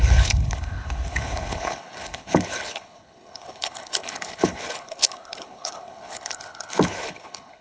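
Boiled pork front-leg meat being cut on a cutting board: four sharp knocks about two seconds apart, with soft tearing and scraping sounds between them. A low rumble runs through the first two seconds.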